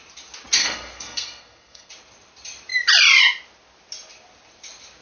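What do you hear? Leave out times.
Alexandrine parakeets squawking.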